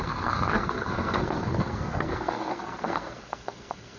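Dirt bike slowing to a stop: a low rumble fades out about three seconds in, leaving light clicks and taps.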